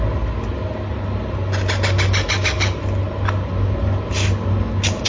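Baby parrot chick calling in two short runs of rapid raspy pulses, about ten a second, starting about one and a half seconds in and again near the end, over a steady low hum.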